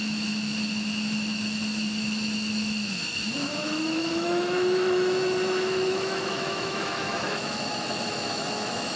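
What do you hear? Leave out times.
F-15E Strike Eagle jet engines running on the ground: a steady whine whose pitch changes abruptly at each cut.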